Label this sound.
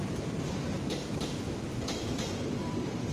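train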